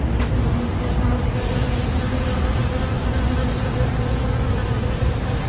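Honey bees buzzing as they fly around honey frames, a steady faint hum over a low rumble.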